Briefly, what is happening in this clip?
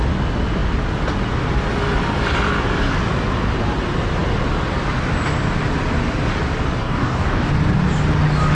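Busy street ambience.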